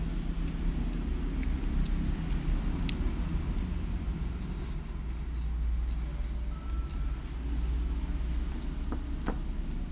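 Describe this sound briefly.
A steady low rumble with scattered light clicks of bamboo chopsticks against a ceramic plate.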